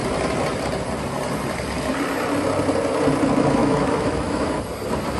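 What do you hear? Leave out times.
Reciprocating saw running and cutting through the rusted steel roof pillar of a 1973 Plymouth Scamp. The cut goes easily.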